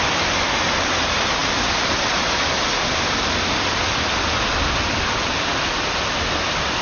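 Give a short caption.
Fountain jets of the Grand Cascade splashing, a steady rushing of falling water.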